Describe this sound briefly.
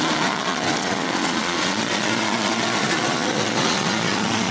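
A field of short-track stock cars racing around an oval: their engines make a continuous loud drone, with pitches rising and falling as cars accelerate out of the turns and sweep past.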